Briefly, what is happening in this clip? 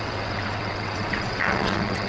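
An engine running steadily, with scattered sharp knocks and clanks from work on the steel deck.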